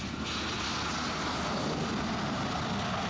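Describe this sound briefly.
Dassault Falcon 7X three-engine business jet landing: the low rumble of its turbofans grows steadily.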